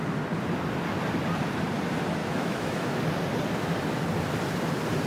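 Steady rushing of wind and water on the open deck of a moving river cruise ship.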